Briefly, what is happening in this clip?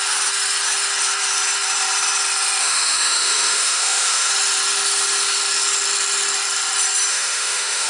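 Bandsaw running, its blade cutting a curve through a thick softwood block, a steady hum under the rasp of the cut.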